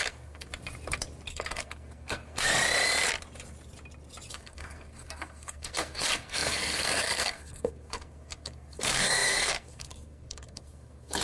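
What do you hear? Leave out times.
Cordless power ratchet with a 10 mm socket spinning out valve cover bolts.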